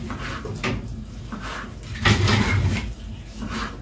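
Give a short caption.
Knife knocking on a plastic cutting board as tomatoes are diced, in irregular taps.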